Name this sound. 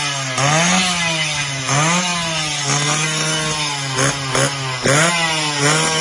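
two-stroke engine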